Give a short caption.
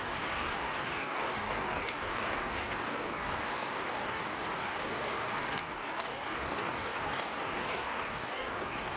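Heavy rain falling steadily, an even hiss with a few faint ticks.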